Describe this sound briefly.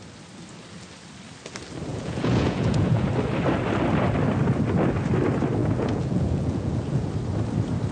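Thunderstorm.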